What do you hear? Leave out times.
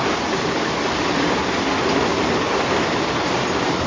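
Sawmill machinery running with a loud, dense rattling clatter.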